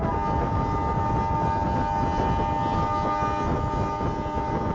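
A vehicle horn held on one steady, multi-note tone, starting just after the beginning, over the rumble and wind noise of a moving bus.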